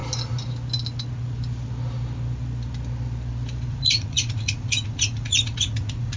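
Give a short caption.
Small metal Zippo fuel-tank insert parts being handled and screwed together by hand.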